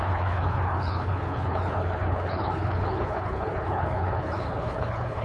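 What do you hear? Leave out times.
Amtrak Cardinal passenger train rumbling along the rails.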